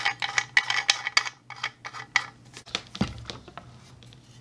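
Handling clatter of a plastic surge-protector enclosure and its threaded metal fitting: quick clicks and rattles for the first two seconds or so, one dull thump about three seconds in, then quieter handling.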